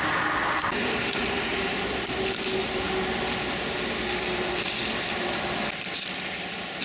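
Scattered rustles and short clicks of bags, bicycle gear and clothing being handled, at irregular intervals over a steady background hiss.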